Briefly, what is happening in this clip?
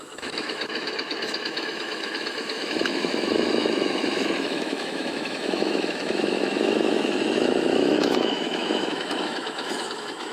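Simulated engine sound from an ESS-One+ sound module's small speaker on an Axial SCX10 RC crawler, as the truck crawls over rocks.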